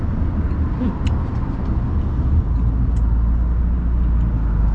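Low, steady rumble of a motor vehicle's engine running, growing louder about two seconds in, with a few faint clicks over it.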